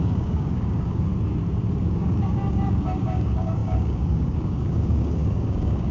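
A procession of cruiser and touring motorcycles riding past one after another, their engines running loud and steady at a low pitch.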